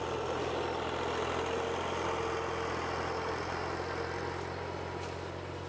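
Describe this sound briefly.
New Holland Ghazi 65 hp tractor's diesel engine running steadily under load as it pulls an 11-tine cultivator through flooded mud. It gets louder as it passes close.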